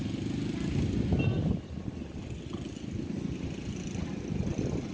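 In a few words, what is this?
vehicle engine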